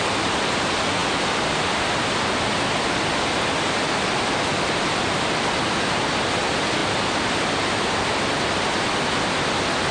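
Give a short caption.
Wind rushing over a camera mounted outside under the wing of a Cessna 205 in flight: an even, steady hiss of airflow noise with no distinct engine tone.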